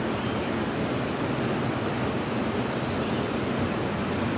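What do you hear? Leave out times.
Steady rushing of flowing river water.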